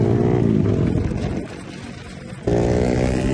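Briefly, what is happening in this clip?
Small motor scooter's engine accelerating from a stop.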